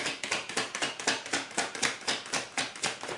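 A tarot deck being shuffled by hand: a quick, steady run of soft card slaps, several a second.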